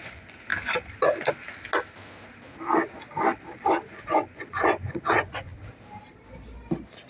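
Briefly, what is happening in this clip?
Scissors snipping through fabric and thread: a run of short, irregular snips.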